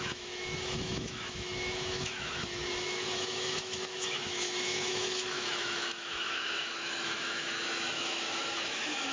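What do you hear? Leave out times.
Vacuum cleaner with an upholstery nozzle running with a steady motor whine and rushing air while it cleans fabric bus seats.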